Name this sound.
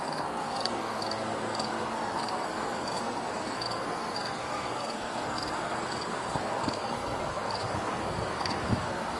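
cricket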